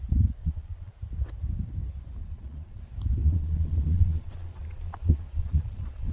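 An insect chirping in a steady, evenly pulsed high tone, over the gusty low rumble of wind buffeting the microphone.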